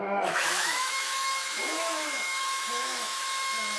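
Electric hair dryer switched on about half a second in: its motor spins up quickly, then runs with a steady whine over a loud rush of air.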